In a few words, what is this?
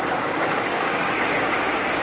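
machine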